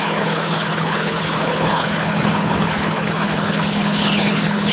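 Low, steady diesel locomotive drone, growing slowly louder as a train approaches the station. A few short high chirps come near the end.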